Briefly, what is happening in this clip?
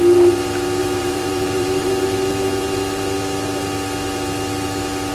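Steady electrical hum made of several level tones.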